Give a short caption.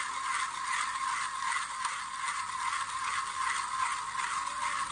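Hand-cranked manual coffee grinder grinding roasted coffee beans: a steady, really smooth grinding whir, broken by a few brief pauses in the cranking.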